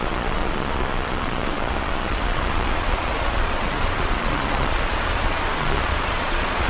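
Steady rushing noise with a deep rumble, typical of wind on the microphone while riding a moving vehicle.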